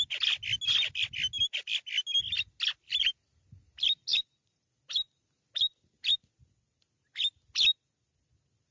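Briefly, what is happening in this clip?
Javan mynas calling.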